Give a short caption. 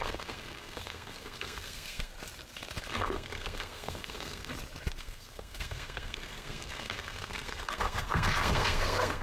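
Hands squeezing and crumbling soft reformed Chalkness Monster gym chalk, powder and chunks, in a bowl: soft crunching and crackling that comes in several louder bursts. Underneath runs a steady rain background.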